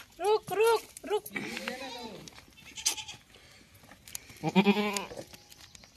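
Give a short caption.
Goats bleating.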